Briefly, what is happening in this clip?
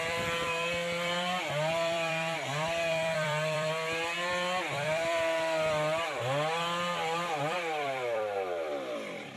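A Stihl MS 382 two-stroke chainsaw cutting through a mahogany log.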